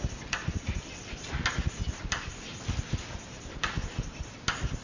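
Chalk on a blackboard as words are written out: light, irregular taps and short scratches, roughly one every half second to a second.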